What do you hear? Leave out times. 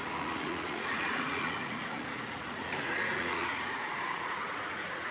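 Street traffic.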